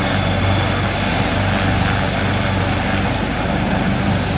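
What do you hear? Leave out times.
New Jersey State Police NorthSTAR medical helicopter, a twin-turbine AgustaWestland AW139, running on the ground with its rotors turning. A steady rotor and engine drone carries a thin, high turbine whine on top.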